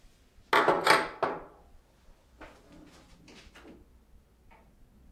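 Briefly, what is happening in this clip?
Household handling sounds.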